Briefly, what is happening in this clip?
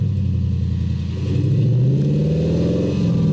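Supercharged V8 of a Range Rover, straight-piped with its mufflers deleted and Dynomax Race Bullet mufflers in place of the stock resonators, revved repeatedly while standing. Later it pulls away hard.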